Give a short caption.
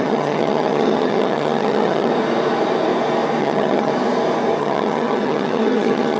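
Steady, unbroken rumbling noise with a constant hum running through it, like a vehicle or traffic running.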